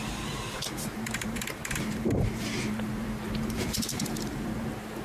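Light clicking and rattling of small hard objects being handled, in short clusters, with one soft thump about two seconds in, over a steady low hum.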